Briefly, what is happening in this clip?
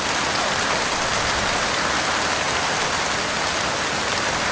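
Steady rain falling, an even hiss and patter.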